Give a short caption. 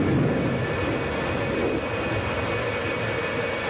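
F-4 Phantom jet engines running on the flight line: a steady high whine over loud rushing noise.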